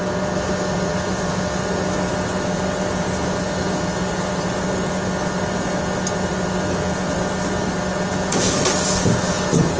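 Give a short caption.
Microwave oven running with a steady hum while heating a load of butane lighters.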